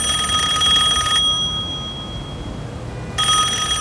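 Telephone ringing in two rings of a trilling, high-pitched tone. One ring ends about one and a half seconds in, and the next begins about two seconds later.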